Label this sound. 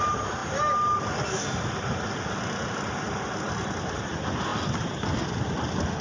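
truck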